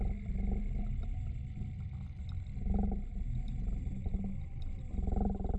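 Low underwater rumble and water movement picked up through a GoPro's waterproof housing, swelling louder several times, around half a second, two and a half and five seconds in.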